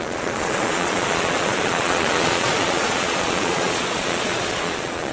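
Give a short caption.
Sea surf breaking and washing up a sandy beach: a continuous rush of noise that swells and eases as the waves come in.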